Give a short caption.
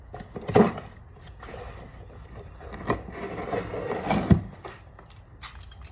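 Pocket knife cutting the packing tape on a cardboard shipping box, with scattered scrapes and knocks as the box is handled.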